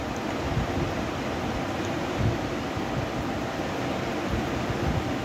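Steady room noise: a constant, even hiss with no speech.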